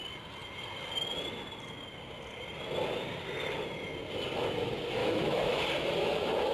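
F-16 Fighting Falcon's single jet engine passing low on landing approach: a high whine that wavers in pitch over a rushing rumble that swells, loudest in the last couple of seconds.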